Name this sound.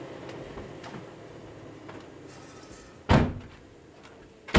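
car door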